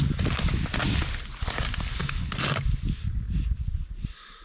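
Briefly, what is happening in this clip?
Footsteps crunching on snow-covered ice, over an uneven low rumble.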